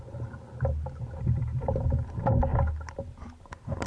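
Underwater sound of a diver swimming up toward the surface: a low rushing of water against the camera with scattered clicks and knocks, loudest about two and a half seconds in. It cuts off suddenly at the end.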